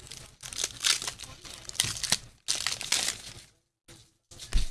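Foil wrapper of a basketball trading-card pack crinkling and tearing as it is opened and handled, in several short crackly bursts, with a duller knock near the end.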